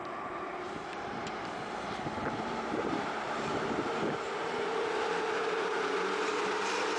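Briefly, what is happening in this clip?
EU07 electric locomotive hauling a passenger train, pulling out of the station and passing close by. A steady electric hum and rolling wheel noise grow louder as it nears.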